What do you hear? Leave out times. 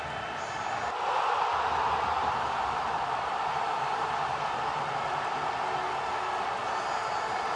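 A loud, steady drone of several held tones.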